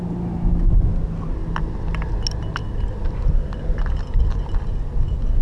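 Climbing hardware clinking: a scatter of light metal clicks from carabiners and cams on a harness rack as a cam is placed in a rock crack. Under it runs a low rumble on the microphone.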